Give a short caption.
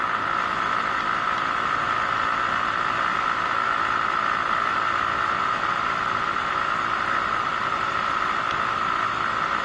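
Genuine Buddy 125 scooter's single-cylinder four-stroke engine running at a steady cruising speed, mixed with wind and road noise on a chest-mounted camera; the drone holds an even pitch throughout.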